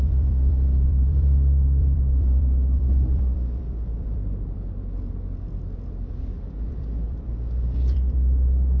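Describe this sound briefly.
Cabin noise of a moving car picked up by the dashcam: a steady low engine and tyre rumble.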